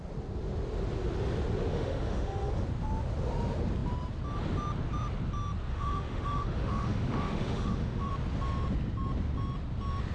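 Wind rushing over the microphone in flight, with a paragliding variometer giving quick beeps from about two and a half seconds in. Their pitch rises and then holds steady, the vario's signal of climbing in lift, and they stop near the end.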